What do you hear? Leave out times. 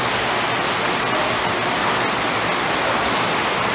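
Steady, even hiss of background noise with no speech.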